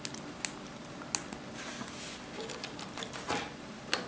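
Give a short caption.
Plastic Lego bricks clicking and tapping as pieces are handled and pressed onto a model car.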